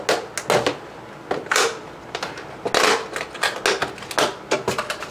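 A sealed speaker box being handled and opened: a quick run of sharp crackles, clicks and rustles of cardboard and plastic packaging, with two longer tearing rasps about one and a half and two and a half seconds in.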